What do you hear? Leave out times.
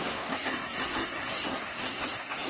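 Pressure washer jet hissing steadily as it sprays a white picket fence, blasting green algae off the boards.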